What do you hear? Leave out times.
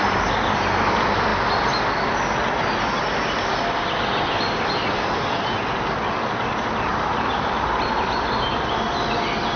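Rural outdoor ambience.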